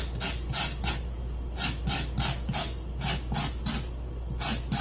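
Kitchen knife blade scraping the skin off a raw carrot, short scraping strokes about two or three a second with a couple of brief pauses.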